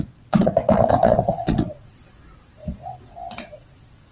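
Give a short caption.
Typing on a computer keyboard.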